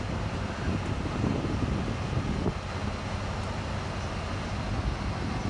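BR Class 14 diesel-hydraulic locomotive passing slowly at close range, its Paxman Ventura engine running with a steady low rumble over wheel-on-rail noise. A single sharp click comes about two and a half seconds in.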